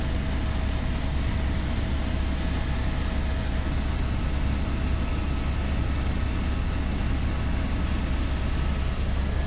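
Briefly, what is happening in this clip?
Helicopter cabin noise in steady flight: a loud, even low rotor drone with a few faint steady whining tones above it.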